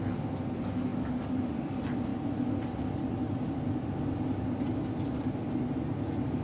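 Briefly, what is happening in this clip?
A steady low hum runs throughout, with faint scattered scratches and taps from puppies scuffling on carpet and a cushioned dog bed.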